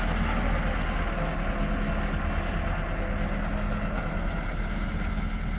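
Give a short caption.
Single-drum road roller's diesel engine running steadily as the roller drives over a gravel-filled paving grid.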